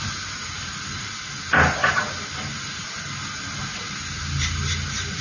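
A sharp knock about one and a half seconds in, quickly followed by a smaller one, over faint room tone; a few faint light ticks near the end.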